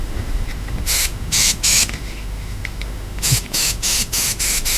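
Aerosol can of Servisol foam cleaner sprayed in short hissing squirts onto a keyboard's membrane circuit sheet: three squirts, then, after a pause of about a second, a quick run of about nine.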